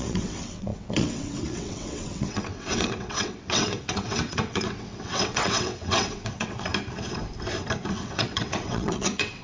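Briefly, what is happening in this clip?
Hand-cranked aluminium meat grinder grinding crunchy chocolate candy into crumbs, a gritty rasping. This gives way to a dense run of sharp metal clicks and scrapes as the grinder head is handled.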